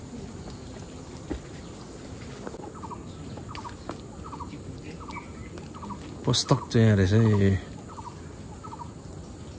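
A faint short call repeats about twice a second. About six and a half seconds in comes a sharp knock, then a loud, deep, wavering vocal sound lasting about a second.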